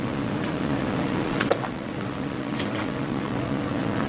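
A handful of light, scattered clicks and taps from a metal mint tin being opened and plastic cuvettes being handled, over a steady low room hum.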